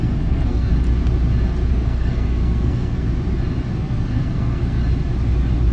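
Steady low rumble of a Bombardier MultiLevel commuter coach heard from inside while the train is under way, its wheels running on the rails.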